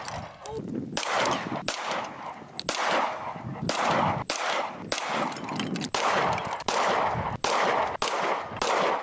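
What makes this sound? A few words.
gunshots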